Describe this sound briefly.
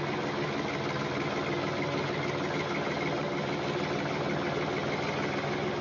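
Heavy farm machinery engine running steadily.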